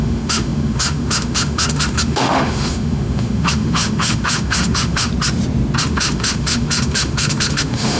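Ohuhu alcohol marker's nib scratching across sketchbook paper in many quick short strokes, laying a light layer of colour over a portrait's skin.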